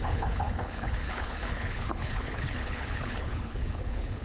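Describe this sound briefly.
Santa Cruz Bronson mountain bike rolling down a rocky dirt trail: steady, rumbling wind buffeting on the bike-mounted camera's microphone, with tyre noise and rattling from the bike over the rough ground.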